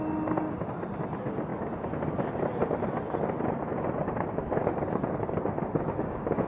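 Large fireworks display: a dense, unbroken crackle of many overlapping bangs and pops, with no pause.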